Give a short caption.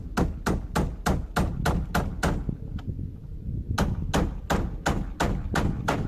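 Hammer driving nails into wooden cladding boards.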